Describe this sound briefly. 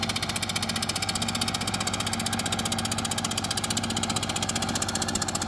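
Single-cylinder diesel engine of a two-wheel walking tractor running steadily under load while its rotary tiller churns a flooded rice paddy.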